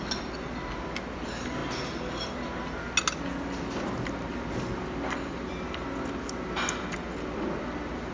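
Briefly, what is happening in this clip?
Chopsticks clinking against dishes and each other, about a dozen scattered sharp clicks, a few in quick pairs, over a steady restaurant background hum.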